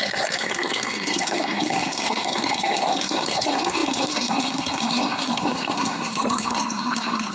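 Homemade lemon water being poured into a drinking glass in a steady, continuous stream.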